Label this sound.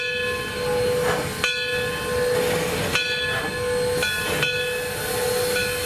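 locomotive bell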